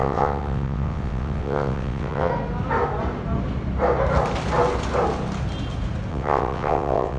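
A dog barking over and over in short barks, over a steady low rumble.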